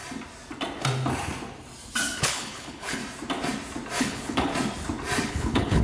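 Challenge 6 hp antique stationary gas engine running slowly with no muffler fitted: sharp firing bangs at uneven intervals among mechanical clatter, the heaviest bang about five and a half seconds in.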